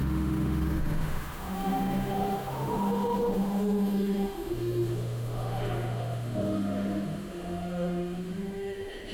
michelau, church, bells and choir
Nearby the church in front of a house where someone does the dishes. The organ sound from inside the church, then the hour bells of the church followed by the distant sound of the church choir and a train passing by on a windy summer morning.
Michelau, Kirche, Glocken und Chor
Bei der Kirche vor einem Haus, wo jemand den Abwasch macht. Die Orgel ertönt aus der Kirche, dann die Stundenglocke, gefolgt von einem entfernten Laut des Kirchenchors. Ein Zug fährt vorbei an einem windigen Sommermorgen.
Michelau, église, cloches
A proximité de l’église devant une maison où quelqu’un fait la vaisselle. Le son de l’orgue en provenance de l’église, puis le carillon de l’église de l’heure juste suivi du bruit distant de la chorale paroissiale et un train qui passe, sur fond de matin d’été venteux.
Project - Klangraum Our - topographic field recordings, sound objects and social ambiences
Bourscheid, Luxembourg